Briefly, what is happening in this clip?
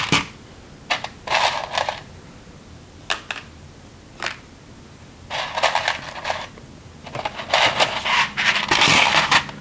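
Plastic Technic-style building parts from a knock-off LEGO set being rummaged through and handled. Bursts of rattling and scraping alternate with sharp clicks as pieces are picked up, pressed together or set down.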